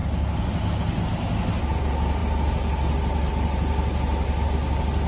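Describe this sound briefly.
Steady engine running with a low drone, probably driving the pump, over water gushing from a pipe and splashing into a pit of waste paper.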